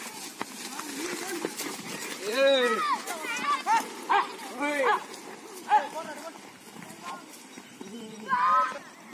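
Men shouting drawn-out calls to drive a yoked pair of bulls dragging a stone block, several calls in quick succession from about two seconds in and one more near the end. Beneath them, scattered short thuds and scuffs of the bulls and runners moving over the soil.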